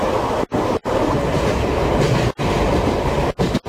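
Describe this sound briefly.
Tobu 5700 series electric train running, heard from inside the passenger car as a steady rumble and rattle. The sound is broken by several brief gaps where it cuts out for an instant.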